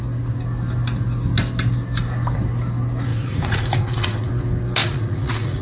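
Light clicks and taps of a hand screwdriver and small screws being handled on a laptop's plastic case, about six in all, the sharpest about five seconds in, over a steady low hum.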